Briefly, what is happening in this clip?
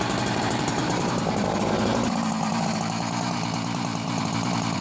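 Husqvarna 372XP two-stroke chainsaw running hard while cutting wood, its engine pitch rising and falling as the throttle is worked.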